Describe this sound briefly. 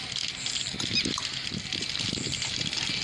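Diesel glugging and splashing from a plastic bottle into a tractor's fuel tank filler neck, an irregular patter of small splashes.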